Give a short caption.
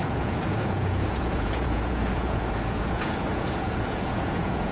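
Inside a 2002 MCI D4000 coach bus under way: the Detroit Diesel Series 60 engine runs with a low rumble that rises and falls with load and gear, over steady road noise. A faint steady whine sits above it, with scattered small clicks and rattles from the cabin.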